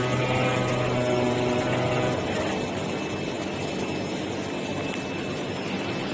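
AOKE DCZ70 flatbed cutting plotter running while V-grooving grey board: a steady motor whine over a steady rushing noise. The whine stops about two and a half seconds in, and the rushing noise with a faint high tone carries on.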